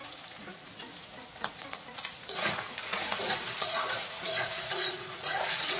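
A wooden spatula stirs duck meat, potatoes and freshly added ground spices frying in oil in a kadai, over a low sizzle. The stirring begins about two and a half seconds in, with quick, repeated scraping strokes against the pan.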